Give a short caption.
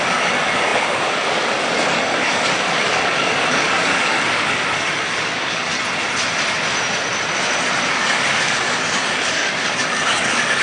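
Intermodal freight wagons loaded with lorry trailers rolling past.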